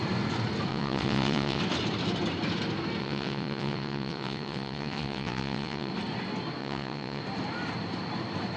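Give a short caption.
Children's electric ride-on toy train running along its steel loop track, a steady rattling rumble of small wheels on the rail, with a constant high whine.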